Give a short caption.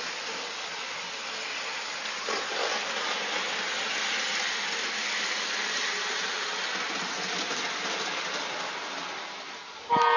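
O gauge model train running at speed on its layout track: a steady rolling rattle and hiss of wheels and motor that swells as the train comes close.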